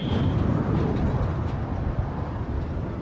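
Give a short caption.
Airbus A320 jet engines on a low pass.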